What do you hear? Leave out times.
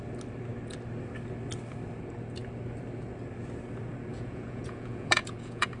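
A person eating ripe carabao mango slices by hand: faint mouth clicks.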